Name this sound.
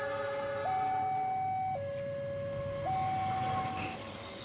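level crossing alarm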